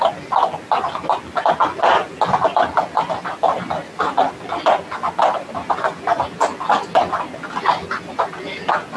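Jump ropes hitting the foam mats and feet landing as several people skip rope: faint, irregular taps, a few each second, with one louder tap about two seconds in.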